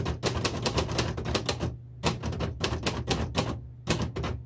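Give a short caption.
Fast typing on a Royal Heritage III manual typewriter: quick runs of sharp keystroke clacks as the typebars strike the platen, broken by a few short pauses.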